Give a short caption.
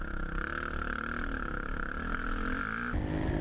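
Kawasaki KX450 motocross bike's single-cylinder four-stroke engine revving up and falling back again and again as the rider accelerates and shifts around the track.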